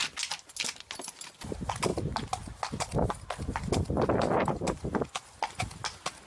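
A horse's hooves clip-clopping at a walk on a road, a steady run of sharp hoof strikes over a rushing background noise.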